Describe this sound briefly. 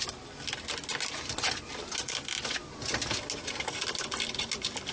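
Irregular plastic clicks and scrapes as a white plastic inline duct fan is handled and pushed into a round opening in the side of a wooden box.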